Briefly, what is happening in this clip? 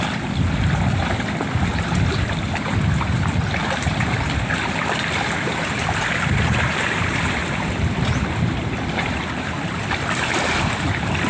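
Wind buffeting the microphone over the wash of shallow sea water.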